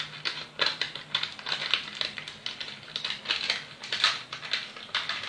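Paper rustling and crinkling in irregular crackles as it is rolled and folded by hand into a piping cone.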